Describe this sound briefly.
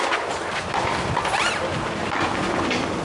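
Tennis rally in a doubles match: sharp pops of the ball off racket strings and the court, about a dozen at irregular spacing, several coming quickly together during volleys at the net, with players' footsteps on the court.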